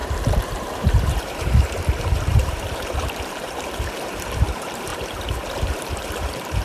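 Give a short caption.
A mountain river rushing steadily over rocks.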